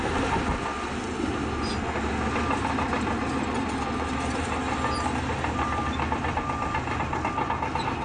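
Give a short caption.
Diesel engines of heavy earthmoving machinery, bulldozers and dump trucks, running steadily.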